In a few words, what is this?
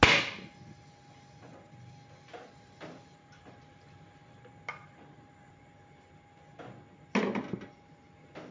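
gas stove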